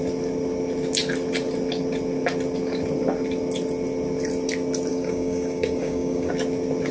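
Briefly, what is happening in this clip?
Eating sounds: wooden chopsticks clicking now and then against a plate of pasta, with chewing, over a steady low hum.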